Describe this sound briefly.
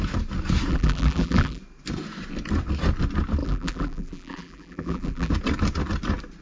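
Cheese being grated by hand on a stainless steel box grater standing on a plastic chopping board.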